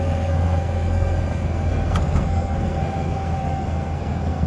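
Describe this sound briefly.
Lada Niva 1.7's four-cylinder engine running at a steady speed on the road, heard from inside the cabin: a low drone with road noise and a steady whine on top.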